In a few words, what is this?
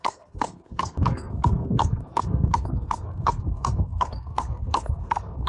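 horse hooves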